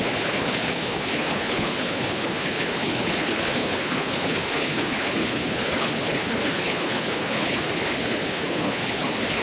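River water pouring over a stone weir and churning below it: a steady, even rush.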